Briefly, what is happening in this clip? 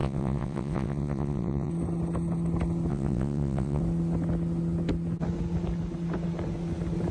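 Jon boat's outboard motor running at a steady throttle as the boat moves upriver, a loud even hum with wind on the microphone.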